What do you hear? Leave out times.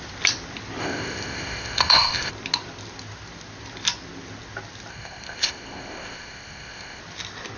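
Caulking gun squeezing silicone sealant into a small plastic end cap held on its nozzle: scattered sharp clicks and taps, irregular.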